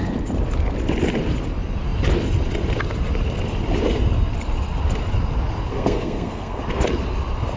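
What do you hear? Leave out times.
Mountain bike riding over dirt: steady tyre and wind noise with scattered rattles and knocks.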